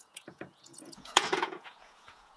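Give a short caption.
Camp-kitchen gear being handled: irregular metal knocks, clinks and clatter as aluminium storage boxes are opened and a saucepan is set on a camp stove.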